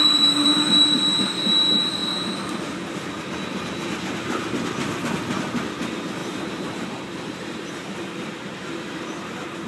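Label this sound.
freight train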